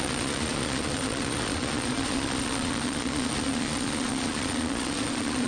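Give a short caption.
Unlimited hydroplane's Lycoming T55 turbine engine running at racing speed, heard onboard: a steady high turbine whine and a lower hum over a rush of wind and spray.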